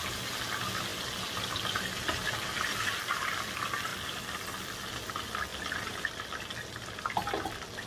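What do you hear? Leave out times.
Breaded chicken thighs deep-frying in hot oil in a steel wok, a steady sizzling and crackling. A few sharp clicks of metal tongs against the pan come as pieces are lifted out.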